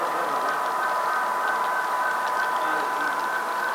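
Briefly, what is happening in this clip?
Model train of Union Pacific diesel locomotives pulling autorack cars rolling past on the layout track, with a steady high whine.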